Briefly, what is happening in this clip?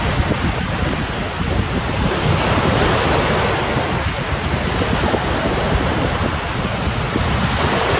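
Surf breaking and washing ashore in repeated surges, with strong wind buffeting the microphone.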